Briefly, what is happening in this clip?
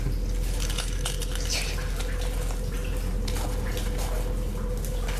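Footsteps crunching and scraping over loose debris, with scattered small clatters, over a low steady drone.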